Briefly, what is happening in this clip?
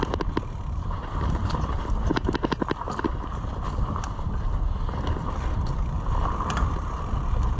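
Mountain bike being ridden along a dirt trail: a steady rumble of tyres and wind on the microphone, broken by frequent short clicks and rattles from the bike over bumps.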